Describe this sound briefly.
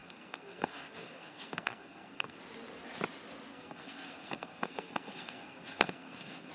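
Pencil writing on paper: short, uneven scratching strokes with a few light ticks as the tip meets the page and letters are written.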